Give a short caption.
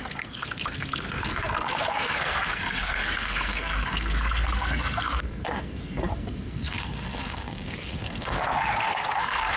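Water trickling and pouring, in three stretches that begin and end abruptly.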